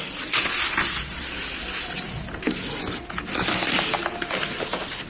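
Sheets of paper rustling and crinkling as loose pages are shuffled and moved on a desk, with a few sharp crackles, loudest a little before the end.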